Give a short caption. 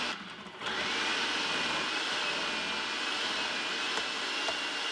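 Food processor with a grating disc shredding raw potatoes pushed down its feed tube.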